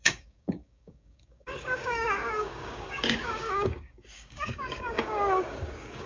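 A plastic toy cannon's launcher is fired, making one sharp loud click followed by a couple of faint knocks. From about two seconds in, a child's voice carries on in unclear babble.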